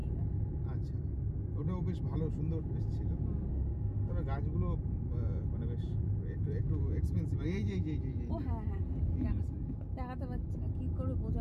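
Steady low rumble of a moving car heard from inside its cabin: engine and road noise while driving, with people talking over it.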